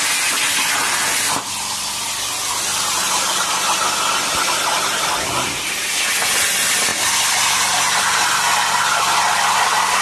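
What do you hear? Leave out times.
CNC plasma torch cutting sheet steel over a water table.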